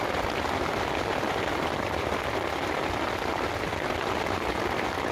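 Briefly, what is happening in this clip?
Thunderstorm rain.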